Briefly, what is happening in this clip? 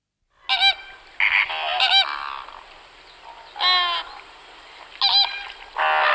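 A flock of flamingos calling: short, goose-like honks in quick succession, several birds overlapping at different pitches.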